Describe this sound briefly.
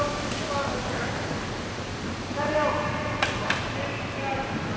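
Reverberant indoor velodrome sound: a steady rush from a pack of track bikes circling the wooden boards.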